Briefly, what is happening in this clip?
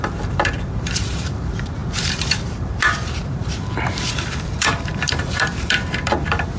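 Irregular sharp metallic clicks and clinks of vice grips on the oil drain plug of a Briggs & Stratton engine as the plug is worked loose, over a low steady rumble.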